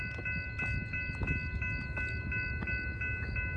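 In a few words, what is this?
crossing bell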